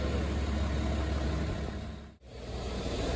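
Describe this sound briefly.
Heavy diesel truck engines running in street traffic.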